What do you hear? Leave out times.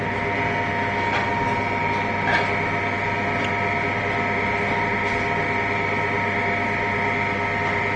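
Laser hair-removal machine running, giving a steady electrical hum made of several steady tones, with a few faint clicks scattered through it.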